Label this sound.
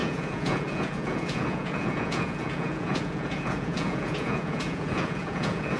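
mill machinery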